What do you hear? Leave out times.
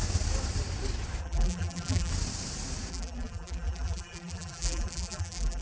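Concert band percussion.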